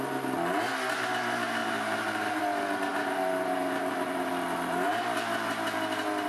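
800cc two-stroke engine running on its first start after an engine swap. The revs pick up briefly about half a second in and again about four and a half seconds in, and otherwise the pitch sinks slowly as it settles.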